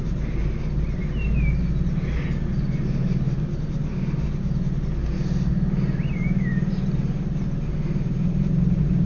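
Faber-Castell Polychromos coloured pencil scratching on paper while shading, over a steady low hum. A few faint falling chirps sound three times.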